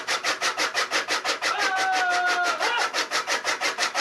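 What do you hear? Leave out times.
Electric chaff cutter (toka) running and chopping green fodder as it is hand-fed into its blades, a loud, fast and even chopping rhythm over the motor's drive.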